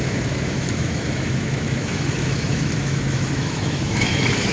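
A motor vehicle engine idling steadily, a low even hum, with a faint higher hiss joining about four seconds in.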